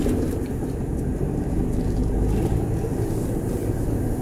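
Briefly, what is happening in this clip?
Off-road 4x4 engine running steadily at low speed while driving a trail.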